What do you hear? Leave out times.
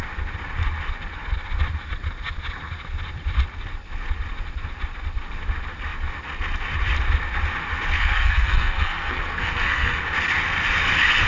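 Wind buffeting the microphone of a camera riding on a moving mountain bike.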